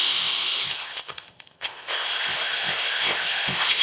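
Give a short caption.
DIY ceiling-fan-motor alternator being spun at speed by a motor drive, running with a steady high whine while it charges a battery. The whine sags slowly as the load pulls it down.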